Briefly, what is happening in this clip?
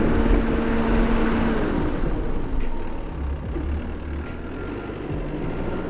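Cat 420F backhoe loader's diesel engine running under load as its front bucket pushes snow.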